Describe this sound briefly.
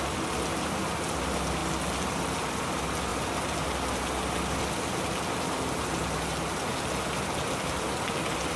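Steady rain, an even hiss throughout.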